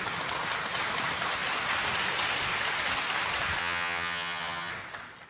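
Audience applauding at a snooker match, fading out near the end and then cut off.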